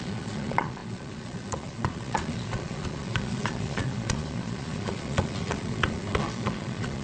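Pestle pounding dry-roasted shallots, garlic and ginger in a wooden mortar to coarsely crush them: irregular knocks, about one or two a second, over a steady low hum.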